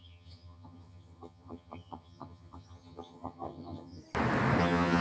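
Chicken clucking softly in a quick series of short calls, about three a second. A little after four seconds in, a steady rushing background noise cuts in abruptly and becomes the loudest sound.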